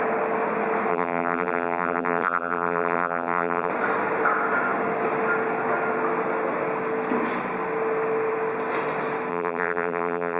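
Steady machinery hum with a held tone, overlaid by knocking and rattling as loaded metal smoking trolleys are wheeled over a tiled floor.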